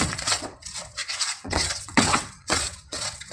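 Spatula stirring and scraping a thick mix of mawa and melted jaggery around a metal kadhai, in uneven scraping strokes two or three a second.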